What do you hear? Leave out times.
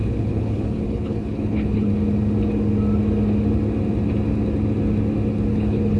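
Diesel engine of a motor grader running steadily as it blades packed ice and snow off a street, heard from inside the house.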